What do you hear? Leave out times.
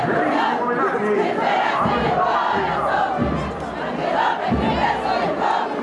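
Many voices shouting together, typical of soldiers' cries during a military drill display, over crowd noise, with a few low thumps.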